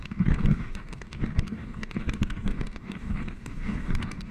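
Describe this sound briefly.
Downhill mountain bike ridden fast over a rough dirt and gravel trail: crackling tyre noise on loose ground, with constant rattling clicks from the bike and irregular thuds over bumps.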